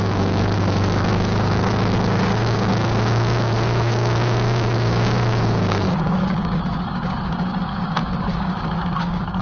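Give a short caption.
KTM 390 Adventure's single-cylinder engine running under steady throttle on a dirt track.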